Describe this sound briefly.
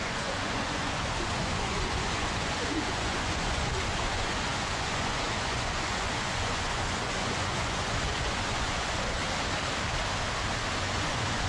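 Steady rush of fountain water falling and splashing down a cascade, with an uneven low rumble underneath.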